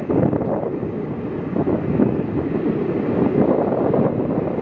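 Wind buffeting the microphone over the low rumble of a taxiing Boeing 767-300's jet engines at low power, a steady unbroken noise.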